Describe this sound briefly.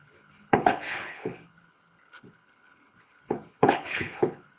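A chef's knife slicing through raw lamb testicles on a wooden cutting board.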